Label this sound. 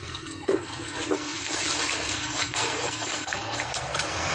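bucket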